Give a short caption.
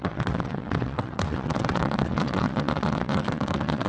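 Fireworks display: rapid, overlapping bangs and crackles of many shells going off at once.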